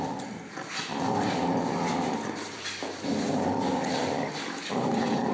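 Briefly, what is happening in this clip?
Dog growling in play while tugging on a stick.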